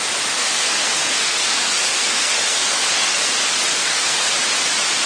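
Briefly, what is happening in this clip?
Waterfall pouring down a narrow rock gorge into a pool: a loud, steady, unchanging hiss of falling water.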